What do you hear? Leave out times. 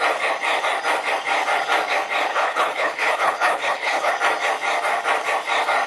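MTH O-gauge Climax model steam locomotive running steadily with its onboard sound system giving a rapid, even steam chuff, mixed with its wheels rolling on the three-rail track.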